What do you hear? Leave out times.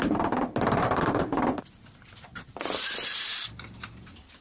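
Rubber mallet tapping rapidly on a large porcelain floor tile to bed it into wet mortar, in two long runs of fast taps with a pause between. A short hiss comes in the pause.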